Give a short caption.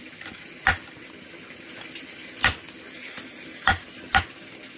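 Machete blade chopping through bamboo strips against a wooden board, trimming the ends of a woven bamboo panel.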